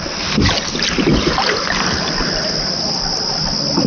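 A few light knocks and bumps on a plastic fishing kayak's hull as the angler shifts and handles his rod: one about half a second in, a couple around a second in, and one near the end. Under them runs a steady high-pitched insect hum.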